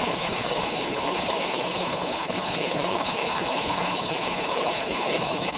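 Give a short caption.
Giddings & Lewis horizontal boring mill machining a steel wood-chipper disc, with coolant spraying on the cut: a steady, loud hiss over an even low hum, unchanging throughout.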